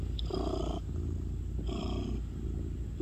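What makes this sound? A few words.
cat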